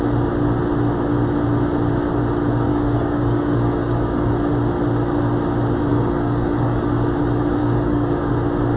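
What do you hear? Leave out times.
Wood lathe running at a steady speed, giving a constant motor hum while the turned piece is hand-polished on it.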